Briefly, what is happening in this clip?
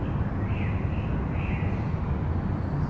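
City dawn ambience: a steady low rumble of distant traffic.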